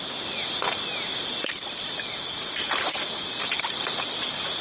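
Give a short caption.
Steady high-pitched insect drone, with scattered short rustles and a few sharp clicks.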